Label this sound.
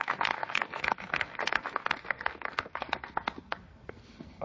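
applause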